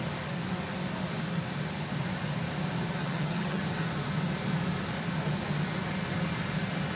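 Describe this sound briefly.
Marine One helicopter's turbine engines running steadily on the ground.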